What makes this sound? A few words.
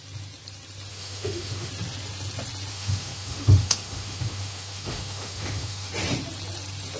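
frying food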